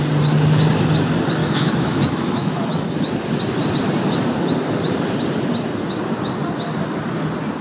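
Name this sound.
bird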